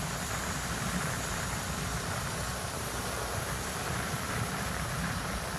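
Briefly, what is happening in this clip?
Wood-Mizer LT40 portable sawmill's engine running steadily, with wind noise on the microphone.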